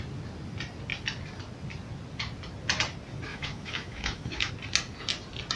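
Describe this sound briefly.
A dog's claws clicking on a wooden floor as it walks about.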